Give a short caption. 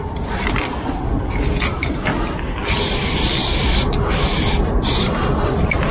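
Aerosol spray paint can hissing in a series of short bursts.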